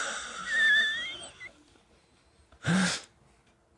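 A man's wheezy laugh: a hissing breath with a thin squeaky whistle running through it, lasting about a second and a half. A short breathy vocal burst follows about three seconds in.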